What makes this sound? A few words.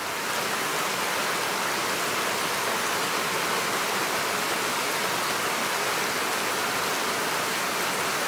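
rain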